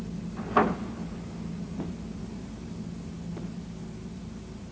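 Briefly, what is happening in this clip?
Steady low hum of a large aircraft hangar.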